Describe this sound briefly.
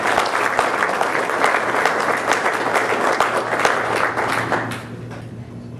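Audience applauding.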